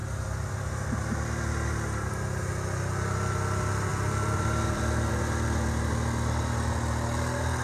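Small off-road vehicle engine running steadily at a low idle-like hum.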